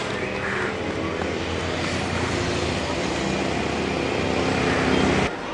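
A motor vehicle's engine running nearby, growing gradually louder, cut off abruptly about five seconds in.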